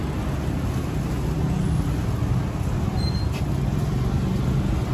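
Steady low rumble of street traffic, with a faint click about three and a half seconds in.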